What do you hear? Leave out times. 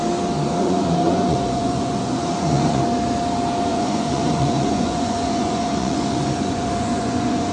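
Shark Vertex Powered Lift-Away upright vacuum running on carpet: a steady motor whine over the rush of air, with the floor nozzle pushed back and forth in slow strokes.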